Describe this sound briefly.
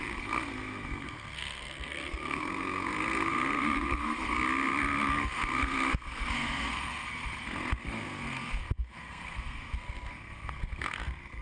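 Motocross bike engine, heard from onboard, revving up and dropping back again and again as the rider accelerates and shifts through the gears, over a steady low rumble of wind on the microphone.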